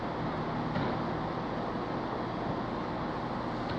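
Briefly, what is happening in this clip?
British Rail Class 158 diesel multiple unit running slowly into the platform, its underfloor diesel engines rumbling under a steady hiss of rain.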